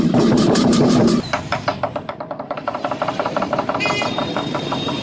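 Vietnamese lion dance drums beaten loudly together with crashing cymbals. About one and a half seconds in, the playing drops to a quieter, fast, even drum roll.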